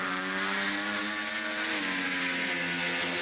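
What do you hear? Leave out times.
Street cars launching off the drag strip's start line and accelerating hard. The engines climb in pitch and drop back several times as they shift through the gears.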